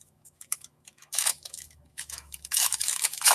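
A foil trading-card pack being torn open by hand, its wrapper crinkling and crackling in short spells, loudest near the end.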